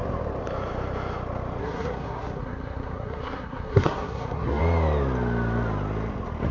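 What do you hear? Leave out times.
Motorcycle engine running on the road.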